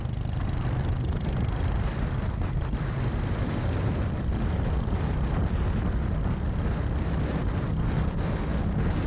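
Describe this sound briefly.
Go-kart engine running hard at racing speed, heard close up from on board the kart, with wind rushing over the microphone.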